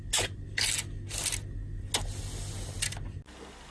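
Trigger spray bottle misting a tarantula enclosure: about six quick hissing sprays over a steady low hum, which drops away near the end.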